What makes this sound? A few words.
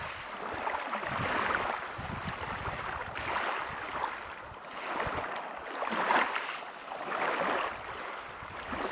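ocean waves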